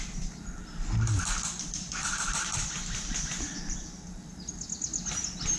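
Footsteps rustling and crackling through leaf litter and undergrowth: irregular clusters of dry snaps and clicks, with a low thud about a second in.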